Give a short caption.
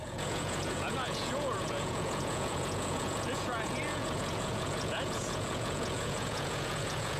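Ford F-350 turbo-diesel pickup idling steadily.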